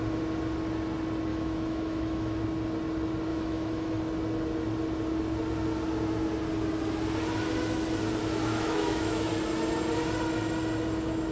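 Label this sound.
drone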